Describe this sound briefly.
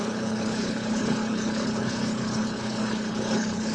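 A fishing boat's engine running steadily, an even drone with no change in speed.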